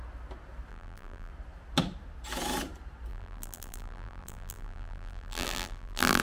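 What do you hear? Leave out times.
A few sharp knocks and clicks of metal parts being handled.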